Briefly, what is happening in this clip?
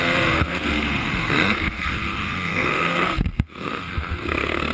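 Motocross bike engine heard from the rider's helmet, revving up and down again and again as it is ridden hard, with brief drops where the throttle is chopped.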